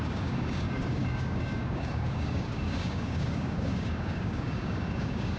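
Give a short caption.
BNSF double-stack intermodal train's well cars rolling past: a steady rumble of steel wheels on rail, with faint clicks of wheels over rail joints and a thin, steady high ringing from the wheels and rail.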